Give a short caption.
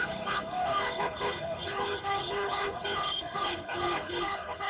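Many car horns honking at once in overlapping steady tones of different pitches, with voices shouting over them.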